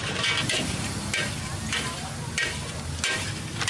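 A metal spatula scraping and clanging against a large wok as noodles are stir-fried, the food sizzling, with repeated strokes roughly every half second to a second over a steady low rumble.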